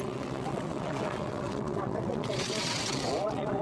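Background voices of several people talking inside a sleeper bus. A short burst of hiss comes about two and a half seconds in.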